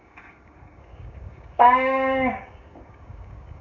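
A man's voice holding one drawn-out syllable for under a second, about two seconds in, dropping slightly in pitch at its end, over a low background rumble.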